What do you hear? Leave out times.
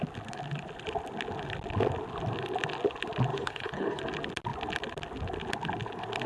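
Underwater sound picked up by a camera held below the sea surface: muffled rumbling and sloshing of water moving past the camera, with a constant crackle of fine clicks throughout.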